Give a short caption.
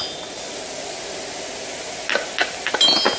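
A wooden toy hammer tapping and knocking on a wooden pound-a-ball bench in two short flurries, with a couple of brief metallic xylophone notes ringing as a pounded ball drops through onto the keys.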